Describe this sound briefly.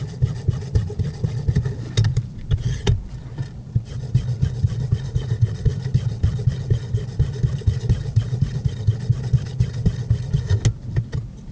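Sheets of paper being sliced against a freshly sharpened kitchen knife held in a sharpening-system clamp.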